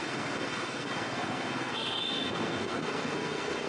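Motorbike running steadily along a city street, heard from the pillion seat, with wind and road noise and the hum of surrounding traffic. A short high-pitched beep sounds about two seconds in, where the noise grows a little louder.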